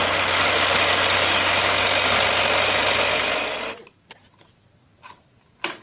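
Milling machine running with a fly cutter taking a facing cut across a steel block, a steady mechanical noise with a low hum that fades out about four seconds in. After it come a few light clicks and scrapes from handling the part.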